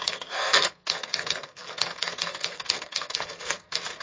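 Keys being typed: quick runs of sharp, irregular clicks with short pauses between them, and a brief rustling burst just under a second in.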